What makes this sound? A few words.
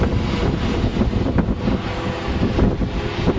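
lorry engine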